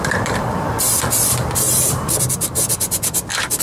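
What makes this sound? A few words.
spray can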